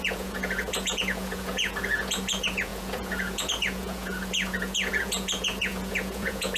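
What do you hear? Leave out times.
Mechanical singing-bird automaton in a c.1870 carriage clock.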